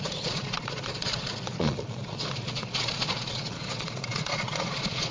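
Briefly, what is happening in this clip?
Whitetail deer eating from a feeder tub at close range: a dense crackle of crunching, chewing and muzzles nudging the feed.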